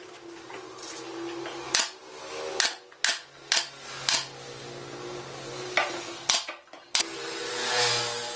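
A series of sharp wooden knocks and clacks, about eight spread over several seconds, as pine boards are handled and fitted into a wooden cabinet frame on a workbench. A steady droning hum runs underneath and swells near the end.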